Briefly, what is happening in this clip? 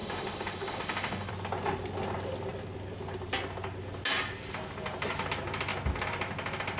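Clinks and knocks of tongs and glass canning jars against a stainless steel stockpot as hot jars are lifted out of the water-bath canner, over a steady hum and faint hiss.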